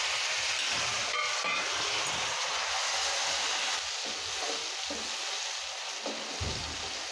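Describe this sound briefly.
Chopped tomatoes sizzling in hot oil and fried spice masala in a kadai, stirred with a wooden spatula.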